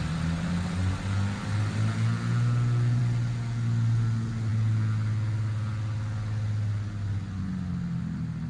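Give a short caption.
Lake Renegade amphibian's pylon-mounted pusher engine and propeller running as the plane taxis.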